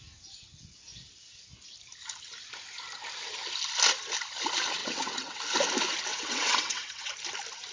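Shallow pond water splashing and trickling as men wade and haul in a wet cast net. It is quiet for the first two seconds, then grows louder, with the sharpest splashes around the middle.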